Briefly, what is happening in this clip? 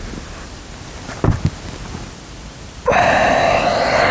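A man sighing as he wakes.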